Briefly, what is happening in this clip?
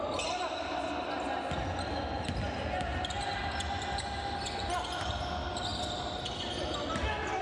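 Live basketball game in a large echoing gym: the ball bouncing on the hardwood court, with players' voices.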